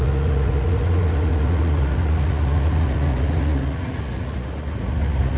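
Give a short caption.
Small bulldozer's diesel engine running under load as it pushes a pile of soil and rocks, with a broad grinding noise over the engine.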